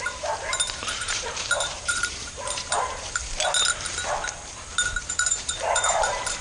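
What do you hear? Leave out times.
A small bell on a springer spaniel's collar tinkles in short, irregular jingles as the dog quests through the undergrowth. Dry leaves and brush rustle underneath.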